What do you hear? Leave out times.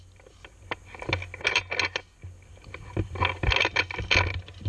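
Footsteps crunching through dry leaf litter, with gear rustling and knocking against the camera and a low rumble of handling noise; irregular clicks and knocks throughout.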